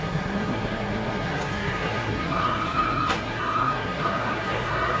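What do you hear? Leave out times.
Boeing 737-700's CFM56 jet engines at takeoff thrust during the takeoff roll and climb-out.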